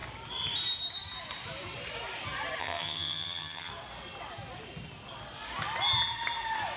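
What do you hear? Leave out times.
Youth volleyball rally in a large gym hall: players calling and shouting, the ball thudding off arms and hands, and a few short high squeaks from shoes on the court.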